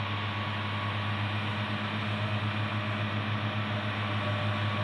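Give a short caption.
Diesel engine of a truck hauling a trailer load of concrete poles, a steady low drone that grows louder as it approaches and passes.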